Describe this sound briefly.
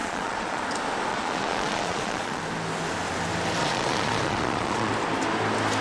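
Street traffic on a rain-wet road: a steady hiss of tyres on the wet surface.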